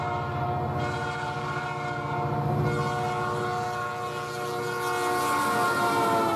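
Rocky Mountaineer diesel locomotives approaching and passing, the lead unit's air horn blowing a steady chord. The horn drops in pitch about five and a half seconds in as the locomotive goes by, over the low rumble of the engines.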